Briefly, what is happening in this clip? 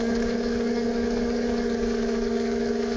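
Steadidrone multirotor drone's electric motors and propellers humming steadily at a constant pitch, heard close from the camera carried on the drone.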